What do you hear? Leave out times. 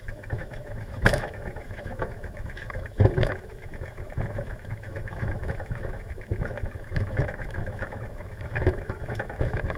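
Bicycle rolling along a gravel road: a steady low rumble of tyres and wind, with several sharp knocks and rattles as the bike jolts over bumps.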